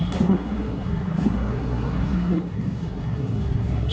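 Scissors cutting packing tape on a cardboard box: a few sharp snips and scrapes in the first second and a half, over a steady low drone.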